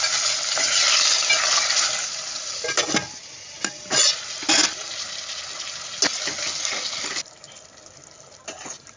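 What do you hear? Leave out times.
Chicken pieces frying and sizzling with sliced onions in an aluminium pot.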